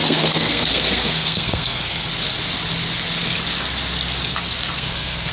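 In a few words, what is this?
pigeon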